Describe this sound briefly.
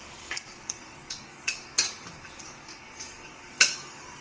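Screws being tightened by hand on a stainless steel dish rack frame: irregular light metal clicks and ticks.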